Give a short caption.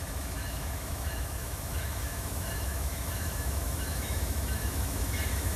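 Steady low rumble of CSX GE Evolution-series diesel locomotives on the near track, growing louder as an Amtrak passenger train approaches on the adjacent track.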